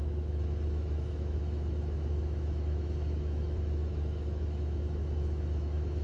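Steady low rumble of street traffic picked up by a security camera's microphone, with a faint constant hum over it.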